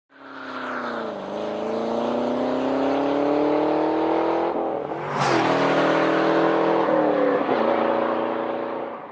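Car engine accelerating hard, its pitch climbing and dropping back at each gear change, with a sharp crack about five seconds in. It fades out near the end.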